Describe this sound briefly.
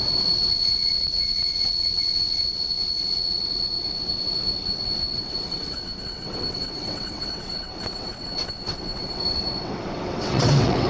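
Passenger train rolling slowly through a station, heard from an open coach window.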